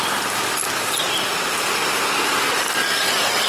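Steady street background noise with traffic, with a few faint short ticks.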